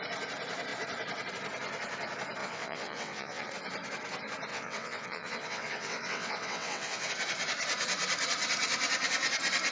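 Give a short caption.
Mid-1940s naval steam engine, rated 8 HP at 500 RPM, running with a fast, even clatter. Its speed rises and falls several times in slow swells.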